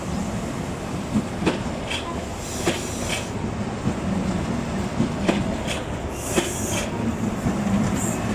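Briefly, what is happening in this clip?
Coaches of a CrossCountry HST rolling past as the train pulls away.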